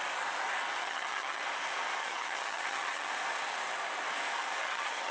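Handheld gas torch flame burning with a steady hiss while heating a brass cutoff valve and copper pipe joint for soldering.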